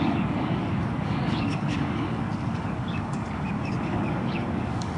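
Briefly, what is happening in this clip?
Osprey calling: short, high chirps repeated in runs over a steady outdoor background noise.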